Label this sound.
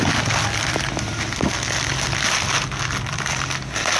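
plastic bag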